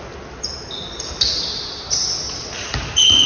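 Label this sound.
court game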